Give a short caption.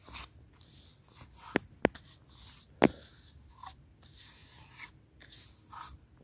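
A hand rubbing and smoothing a freshly pasted paper poster onto a pole, in short papery strokes.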